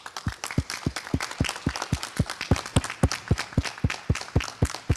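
A small group of people applauding, with one person's hand claps close to a microphone standing out at about four claps a second.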